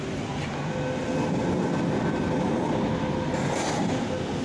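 MTR CA-stock electric train pulling out of the station, its traction motors giving a faint steady hum over the rumble of the wheels, growing louder about one and a half seconds in. A brief sharper rattle about three and a half seconds in.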